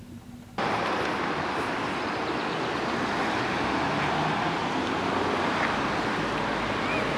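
Thunderstorm rain and wind: a loud, steady rushing hiss that starts suddenly about half a second in and cuts off abruptly near the end.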